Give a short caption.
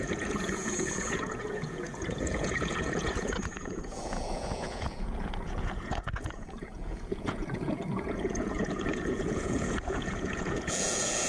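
Scuba diver breathing underwater through a regulator.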